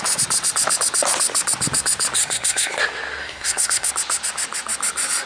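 An insect, cricket-like, chirping in two fast high-pitched trains of pulses, about ten a second, each lasting two to three seconds.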